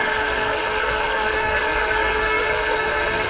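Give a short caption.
Embossing heat gun running steadily, a motor whine over rushing air, melting gold embossing powder on a stamped card.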